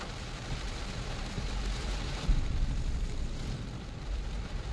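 A car driving through heavy monsoon rain on a flooded road, heard from inside the cabin: a steady low rumble of engine and tyres under a rushing wash of rain and spray. About two and a half seconds in, a sudden loud splash of water hits the car.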